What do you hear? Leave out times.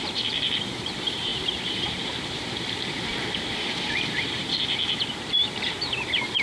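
Wild birds calling.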